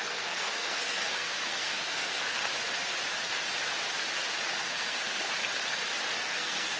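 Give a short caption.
Water fountains spraying in a pond, the jets falling back and splashing onto the water in a steady, even rush.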